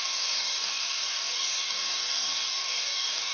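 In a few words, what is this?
electric drill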